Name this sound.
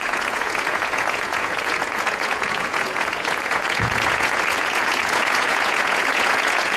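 audience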